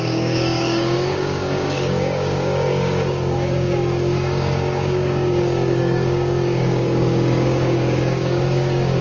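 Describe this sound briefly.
Ford XD Falcon's 351 V8 held at high revs in a burnout, rear tyres spinning.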